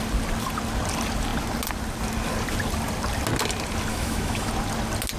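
Steady low wind rumble on the microphone, broken by four sharp clicks spaced about a second and a half apart, as a live stone crab is handled and its claw is twisted off by hand.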